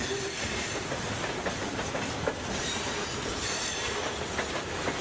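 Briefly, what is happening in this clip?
Freight train cars rolling past close by: a steady loud rumble and clatter of wheels over the rails, with high-pitched wheel squeal coming and going.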